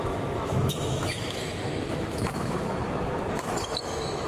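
Badminton rackets striking a shuttlecock in a rally: five sharp, ringing hits about a second apart, two of them in quick succession near the end, over a steady echoing hall background.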